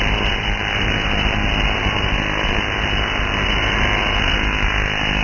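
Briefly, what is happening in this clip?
Tesla coil sparking, its arcs striking a foil-wrapped Creme Egg on a grounded metal stand.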